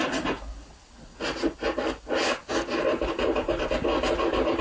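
Marker pen nib scratching back and forth on paper, colouring in a solid black area. A short burst at the start, a brief pause, then a steady run of quick short strokes from about a second in.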